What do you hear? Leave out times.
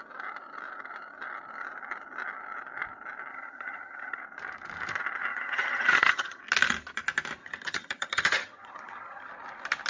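Marbles rolling and spinning around clear plastic marble-run funnels and tracks, a steady rolling whir. Sharp clattering clicks come as they drop through and knock against the pieces.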